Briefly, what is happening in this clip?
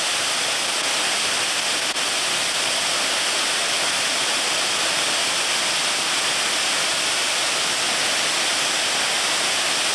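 Chadwick Falls, a tall waterfall, pouring down a rock face into a pool: a steady, even rush of falling water.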